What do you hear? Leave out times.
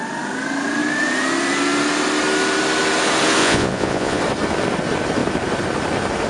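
A 12-volt car radiator fan inside a DC-powered swamp cooler starts up.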